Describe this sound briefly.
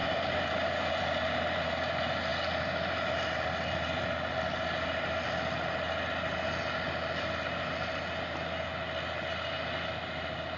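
Allis-Chalmers 200 tractor's six-cylinder diesel engine running steadily under load while pulling a tandem disc through the soil.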